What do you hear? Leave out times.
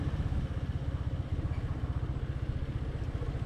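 Motor vehicle running steadily.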